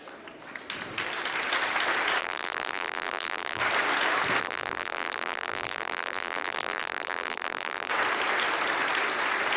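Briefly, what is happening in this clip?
Audience applauding.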